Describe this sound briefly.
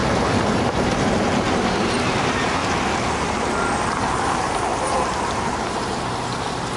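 Steady road traffic noise on a city street, with buses and cars running.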